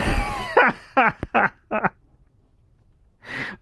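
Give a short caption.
A man's wordless vocal reaction.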